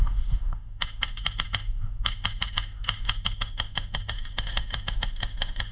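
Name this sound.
airsoft gun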